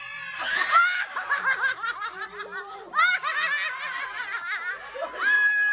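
A group laughing hard in high-pitched voices, with rapid bursts of giggling and squealing and a long held shriek about five and a half seconds in.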